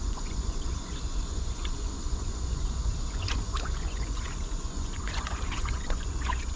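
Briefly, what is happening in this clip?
Swollen, fast-flowing river water running steadily, with scattered short splashes and knocks as a shark is rinsed and cut at the water's edge. A steady high insect drone runs underneath.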